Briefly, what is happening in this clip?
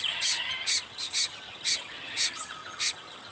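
Diamond firetail nestlings begging at the nest.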